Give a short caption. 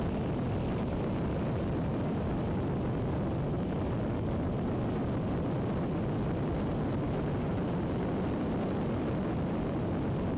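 Loud, steady rush of wind and road noise on a camera mounted on the nose of a Porsche 911 Turbo lapping a track at speed, with the air blast overloading the microphone.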